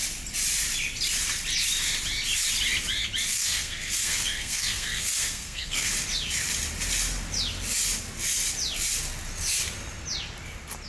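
Hand broom of thin sticks sweeping dry leaves and litter over bare soil: brisk swishing strokes, about two a second. Birds chirp in the background.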